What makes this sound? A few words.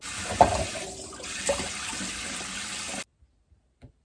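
water tap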